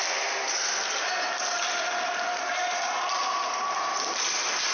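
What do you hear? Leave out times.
Ball hockey play in an echoing arena: the ball and sticks clack and knock on the concrete floor and boards, and players shout to each other.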